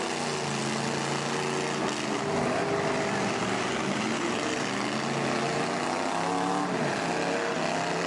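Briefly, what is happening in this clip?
Several demolition-derby truck engines running and revving at once, their pitches rising and falling against each other.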